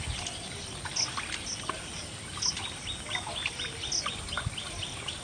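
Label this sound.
pouring water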